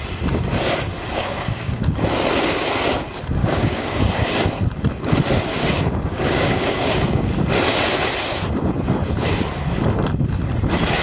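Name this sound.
snowboard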